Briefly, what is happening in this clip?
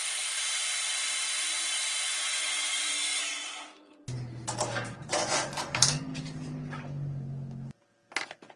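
Metal lathe cutting a steel tube with a carbide insert.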